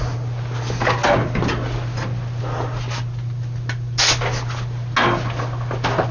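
Four sharp knocks and clatters a second or more apart, the loudest about four seconds in, over a steady low hum.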